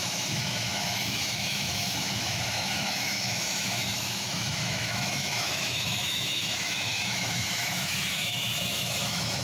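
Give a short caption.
18-inch two-roll rubber mixing mill running: a steady mechanical hum from its drive with a hiss above it.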